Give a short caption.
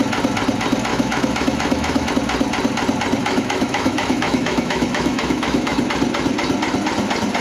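National DSSH single-cylinder oil (diesel) stationary engine running steadily, a fast, even knocking clatter that keeps up without a break.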